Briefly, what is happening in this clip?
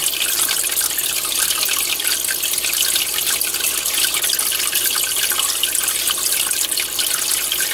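Aquarium water trickling and dripping steadily, a continuous fine splashing hiss with many small drips.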